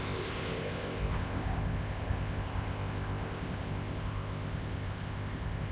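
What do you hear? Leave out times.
City street traffic: motor vehicles passing close by, several swelling and fading in turn over a steady low rumble.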